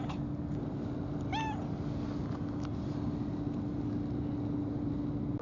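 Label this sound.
cat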